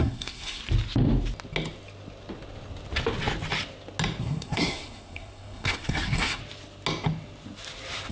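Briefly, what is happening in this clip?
Metal parts of an antique Metabo hand-cranked grinder, a cast-iron gear housing, geared shaft and grinding wheel, being handled and worked on by hand.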